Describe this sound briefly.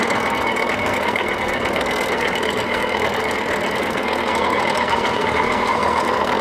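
Old semi truck's engine running steadily after being jump-started, with a high whine over it. The alternator belt is slipping and burning on a seized alternator that is not spinning.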